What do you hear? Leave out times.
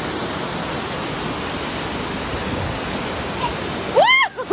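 Steady rush of water from a rocky creek and falls.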